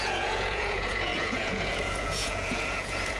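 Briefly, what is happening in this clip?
Radio-controlled scale rock crawler's small electric motor and gearbox whining as it crawls, several tones drifting slightly up and down with the throttle.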